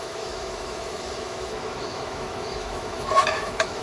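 A metal spoon stirring rice in a bowl, with a couple of sharp clinks against the bowl near the end, over a steady machine hum.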